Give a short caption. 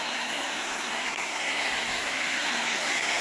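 A small mountain stream splashing and trickling over a rocky cascade.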